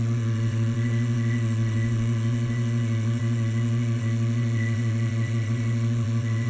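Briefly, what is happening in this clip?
Vacuum pump of a vacuum chamber machine running with a steady low hum, drawing the chamber down to a high vacuum.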